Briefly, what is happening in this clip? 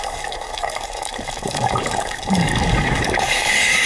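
Scuba diver breathing through a regulator underwater.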